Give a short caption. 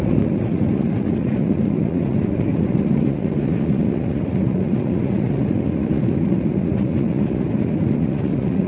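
Cabin noise of a Boeing 737-800 rolling out on the runway after touchdown.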